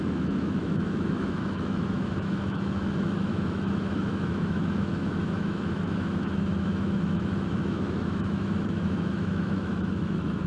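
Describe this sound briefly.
Kolb Firefly ultralight's two-stroke engine and propeller droning steadily in cruise flight, with wind noise in the open cockpit.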